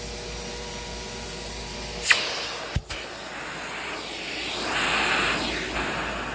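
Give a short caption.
Beam 2900 central vacuum's twin two-stage motors running with the hose end sealed against a suction gauge: a steady hiss with a faint whine.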